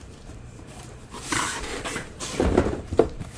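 Cardboard shipping case and the hobby boxes inside being handled: a scraping rustle of cardboard about a second in, then a few dull knocks and bumps as the boxes are shifted.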